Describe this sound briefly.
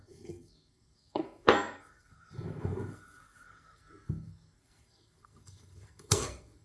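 Rusty steel airgun parts handled during disassembly on a wooden workbench: a series of sharp knocks and clunks as the parts are pushed, dropped and set down, with rough scraping between them.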